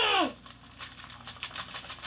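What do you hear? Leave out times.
Skittles candies pouring out of a crinkly candy bag into a mouth.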